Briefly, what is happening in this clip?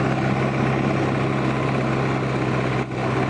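Zetor tractor diesel engines running hard at steady revs under heavy pulling load, their exhausts smoking black.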